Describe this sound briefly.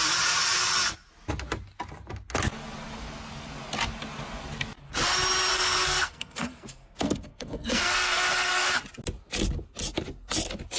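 Plastic interior trim panels being prised off.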